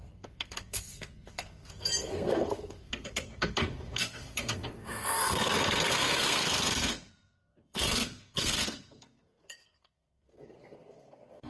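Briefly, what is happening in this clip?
Hand-tool work on a vehicle's track bar bolt: uneven clicking, ratcheting and clatter of a ratchet and ratchet strap.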